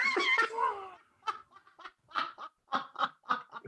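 Men laughing hard: a loud burst of laughter, then a string of short, breathy laughs about three a second that die away.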